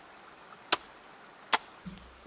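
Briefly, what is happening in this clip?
Hand hoe striking and chopping into damp soil and dead stalks, a sharp hit with each stroke.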